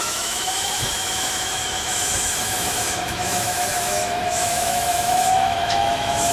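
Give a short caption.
Inside a Shin-Keisei 8900 series electric train car (Mitsubishi IGBT VVVF inverter) running between stations: steady rumble of wheels on rail with thin motor and inverter tones that rise gently in pitch as the train picks up speed, the sound growing slowly louder.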